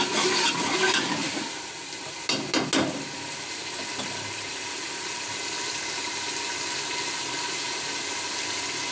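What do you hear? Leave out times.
Peas and potatoes frying in masala in a pressure-cooker pot, a steady sizzle throughout.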